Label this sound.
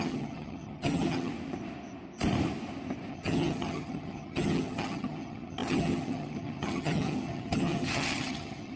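firework cake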